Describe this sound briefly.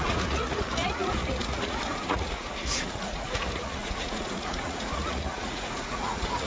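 Riding noise from an electric mountain bike on a cobblestone trail: a steady low rumble of wind on the microphone and tyres rattling over the stones, with a few sharp clicks and knocks from the bike.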